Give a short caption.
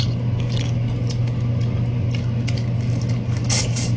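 Large prawn shells cracking and clicking as they are peeled and pulled apart by hand, with chewing, over a steady low hum.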